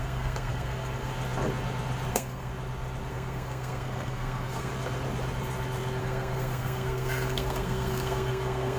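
Steady low electrical hum of an appliance in a small room, with a faint higher steady tone over it and one sharp click about two seconds in.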